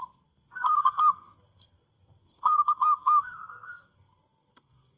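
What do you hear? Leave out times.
Zebra dove (perkutut) cooing loudly.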